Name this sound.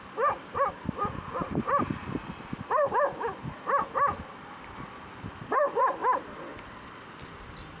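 puppy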